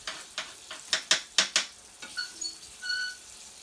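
Turkey chops frying in oil in a nonstick pan: a steady sizzle broken by a run of sharp pops and crackles in the first half, then a couple of brief high squeaky tones.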